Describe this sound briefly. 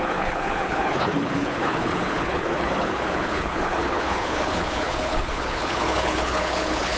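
Dense motorway traffic with cars and lorries passing continuously, their engine tones slowly rising and falling. A couple of brief knocks stand out.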